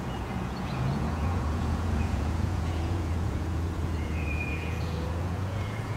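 Garden ambience with the low steady hum of a vehicle engine that rises in pitch near the end, and a few faint bird chirps.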